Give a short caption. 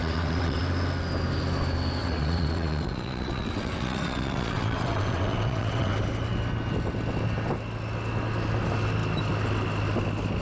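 Oliver farm tractor's engine running at road speed under a steady throttle.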